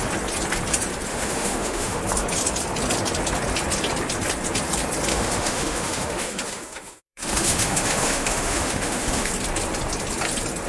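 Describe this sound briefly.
Steady rain falling, a dense even hiss full of fine drop impacts.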